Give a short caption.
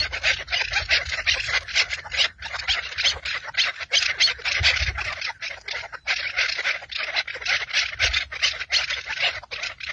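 Chukar partridges calling steadily: a dense, rapid chatter of clucking notes that keeps up without a break. A few brief low rumbles of wind or handling noise sound under it.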